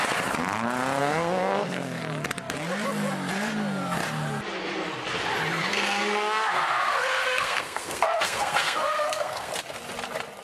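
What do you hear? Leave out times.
Rally car engines revving hard, the pitch repeatedly climbing and dropping through gear changes, over loud tyre and road noise.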